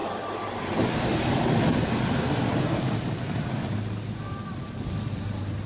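A snow plow blade pushing and scraping through heavy slushy snow, with a steady rushing sound, over the 2017 Ram 3500's Cummins turbodiesel engine running under load. The engine's low hum comes up more strongly about two-thirds of the way through.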